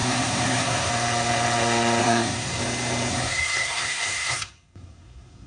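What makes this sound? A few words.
drill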